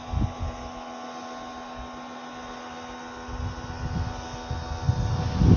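Steady mechanical hum made of several fixed tones. Low thumps come in near the end.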